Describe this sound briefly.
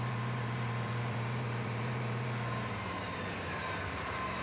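International Harvester 856 tractor's six-cylinder engine running.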